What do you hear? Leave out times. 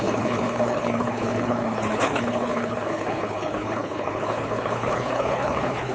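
JCB 3DX backhoe loader's four-cylinder diesel engine running under load while the machine drives and works its front loader, the engine note stepping up and down with the throttle, with a few short clanks.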